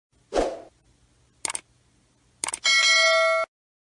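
A soft thud, then two sets of short sharp clicks, then a bright ding with several ringing tones that lasts under a second and cuts off abruptly.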